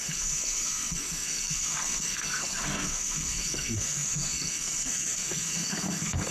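Shallow stream water trickling among rocks under a steady high-pitched chorus of night insects, with light splashing and a few sharp clicks near the end as hands search the pool for shrimp.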